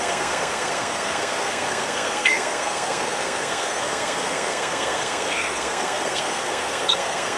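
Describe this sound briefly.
Steady outdoor wetland background hiss with a faint high steady whine, dotted with scattered short chirps and ticks.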